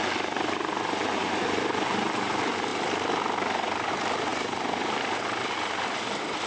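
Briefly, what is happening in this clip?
AgustaWestland AW139 helicopter with its twin turboshaft engines and rotor running steadily.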